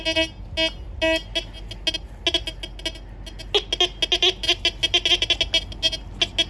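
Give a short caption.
TX-850 metal detector beeping in a string of short pitched tones as its coil is swept over the soil pile and into the hole.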